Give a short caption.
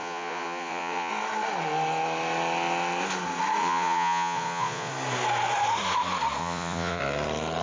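Small hatchback race car's engine revving hard and falling back again and again as it accelerates and brakes between slalom cone gates, with tyres squealing in the tight turns.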